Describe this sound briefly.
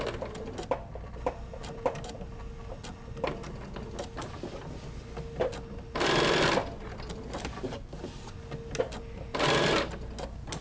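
Domestic sewing machine sewing a straight stitch slowly in short runs through an open-toe foot: the motor hums and the needle clicks stitch by stitch.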